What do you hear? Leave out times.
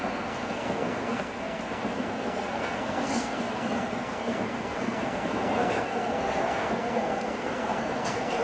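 Tsukuba Express electric train running on its rails, heard from the front car behind the cab: a continuous, steady rolling noise.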